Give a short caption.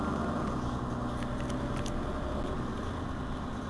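Mercedes-Benz Citaro city bus's rear-mounted diesel engine idling steadily while the bus stands still.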